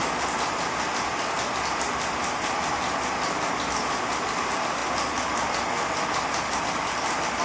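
Steady, faint hiss of room and recording noise, with no distinct sound event.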